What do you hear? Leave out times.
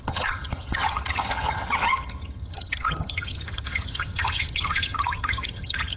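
Hands squeezing wet zucchini ribbons over a glass bowl: squelching vegetable and water dripping and splashing into the pooled liquid, in two long bouts, with one sharp knock in the quiet stretch between them.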